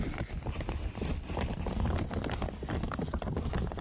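Ferrets scrabbling and bumping right at the microphone: a rapid, irregular run of knocks and scratches over a low rumble of handling noise.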